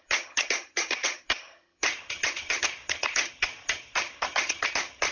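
A run of sharp, clap-like percussive hits: a few spaced ones at first, then from about two seconds in a faster, even run of about five a second over a faint low hum.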